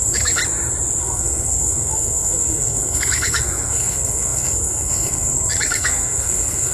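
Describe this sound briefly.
Great slaty woodpecker calling.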